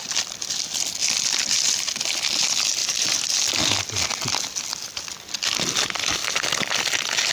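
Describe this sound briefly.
Camouflage jacket fabric rubbing against the phone's microphone.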